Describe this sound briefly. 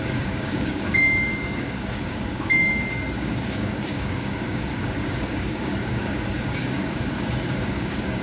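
A large pot of soup at a rolling boil on the stove: a steady low bubbling rumble.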